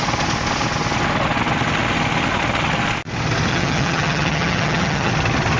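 Fishing boat's engine running steadily under way, with the wash of water along the hull; the sound drops out for a moment about halfway through.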